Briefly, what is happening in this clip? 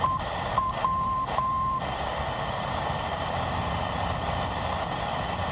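Aviation non-directional beacon LLW on 254 kHz, received on a Tecsun PL-368's longwave band.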